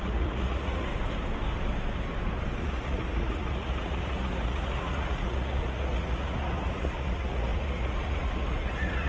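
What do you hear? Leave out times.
City street traffic: cars driving past with a steady rumble of engines and tyres.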